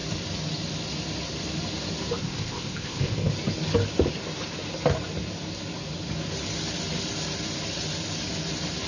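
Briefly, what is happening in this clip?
A kitchen knife cutting a cabbage on a wooden chopping board.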